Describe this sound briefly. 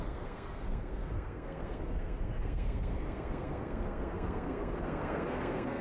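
Ocean surf breaking and washing up the beach, with wind buffeting the microphone in a low rumble.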